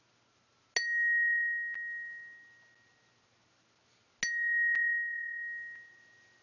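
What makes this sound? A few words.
bell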